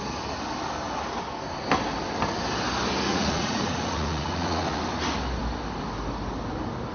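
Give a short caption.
Street traffic noise, steady.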